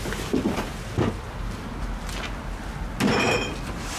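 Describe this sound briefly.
A series of knocks and clattering clinks from hard objects being handled.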